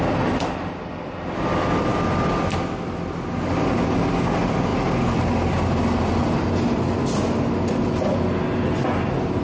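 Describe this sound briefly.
Steady mechanical running noise of a CNC automatic sewing machine and the workshop machinery around it.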